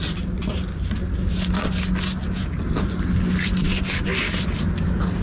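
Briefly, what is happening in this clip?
Fillet knife scraping and rubbing along a stone cutting board as flounder fillets are skinned and trimmed, with scattered sharp knife taps and knocks.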